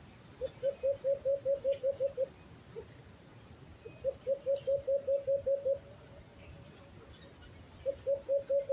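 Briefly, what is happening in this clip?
Caged decoy doves cooing.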